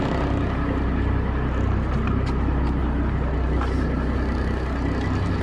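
Volvo 50 hp inboard boat engine idling steadily, warming up after a cold start. A few faint clicks ride over it.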